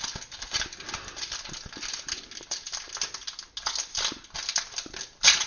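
Foil trading-card pack wrapper crinkling and tearing as it is pulled open by hand, a fine crackly rustle with a louder crackle near the end.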